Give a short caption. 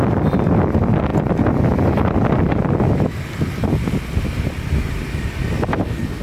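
Wind buffeting the microphone of a moving motorbike, over engine and road noise.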